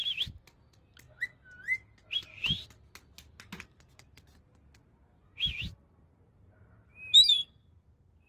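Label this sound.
parakeet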